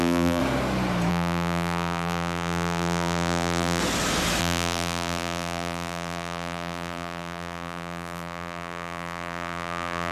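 Mazda RX-8's two-rotor Renesis rotary engine pulling away, its note rising and falling a few times and then fading as the car drives off. Other traffic swells near the end.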